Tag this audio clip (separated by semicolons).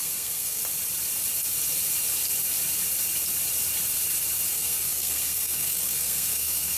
water; shower; 16bit; field-recording